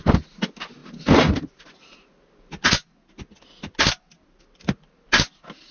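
Irregular wooden knocks and clacks, about eight in all, one a little longer around a second in, as wooden pieces of a carved figure are handled and set down on a workbench.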